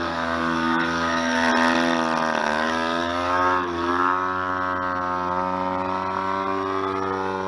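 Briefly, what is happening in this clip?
DLE-111 twin-cylinder two-stroke gasoline engine of a 107-inch Pilot Edge radio-controlled aerobatic plane in flight, its pitch rising and falling with throttle changes and passes through 3D manoeuvres.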